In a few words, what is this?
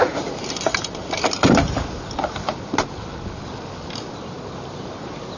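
handling noise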